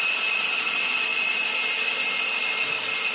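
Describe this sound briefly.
Scattered clicks and knocks over a low hum.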